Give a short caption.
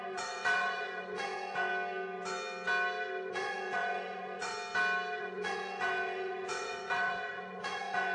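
Church bells ringing a death knell (glas), heard close up in the belfry.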